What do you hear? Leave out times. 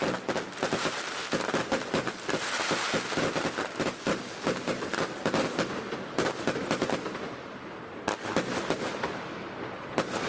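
Fireworks barrage going off at close range: a dense, continuous crackle of pops and bangs.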